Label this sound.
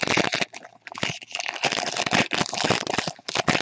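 foil wrapper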